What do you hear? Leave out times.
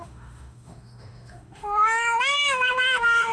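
Domestic cat caterwauling: three long, drawn-out yowls with wavering pitch.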